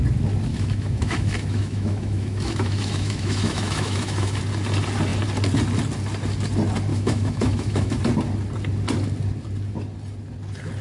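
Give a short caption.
Steel wheelbarrow of wet concrete being wheeled along and tipped into wooden beam formwork, with the tray clanking and knocking as it is emptied.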